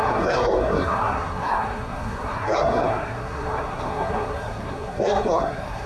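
A dog barking: three short barks spaced a couple of seconds apart, with a low thump near the end.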